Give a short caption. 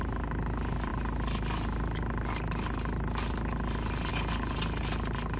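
Steady hum of a car idling, heard from inside the cabin, with chewing and mouth noises coming and going over it.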